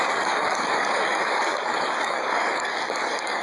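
Audience applauding, a dense patter of many hands clapping that slowly dies down.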